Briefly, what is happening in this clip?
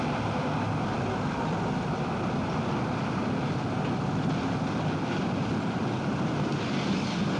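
Diesel engines of DB class 217 diesel-hydraulic locomotives running steadily as they haul a freight train past, a constant low engine hum with no pauses.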